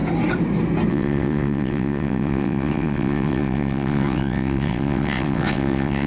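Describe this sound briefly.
JCB 3DX backhoe loader's diesel engine running steadily under load as the backhoe bucket digs wet clay.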